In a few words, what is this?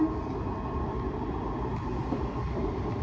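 train horn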